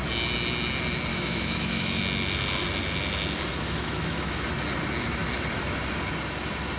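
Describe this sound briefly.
Car running along at road speed, heard from inside the cabin: a steady engine and road rumble with road and wind noise.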